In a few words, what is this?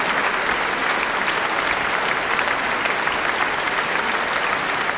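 audience applause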